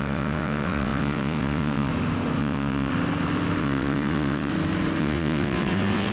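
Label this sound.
gyrocopter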